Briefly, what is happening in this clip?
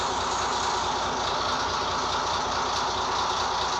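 Large Caterpillar marine diesel engine running steadily, a loud, even drone with a fast pulse that does not change.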